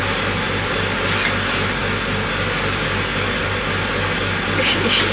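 Kitchen range hood extractor fan running with a steady whooshing hum, over the low sizzle of sambal frying slowly on low heat in a wok.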